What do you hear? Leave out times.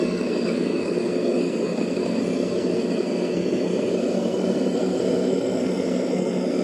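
Electric motors and gear drives of RC crawlers (a Traxxas TRX-4 on Traxx tracks and a TRX-6 Mercedes G63) whining as they climb a sandy slope under load, over a grinding noise of tracks and tyres in the sand.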